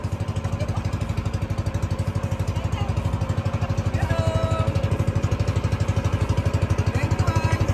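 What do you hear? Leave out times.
A small engine running steadily with a fast, even pulsing throb, with brief voice-like calls over it now and then.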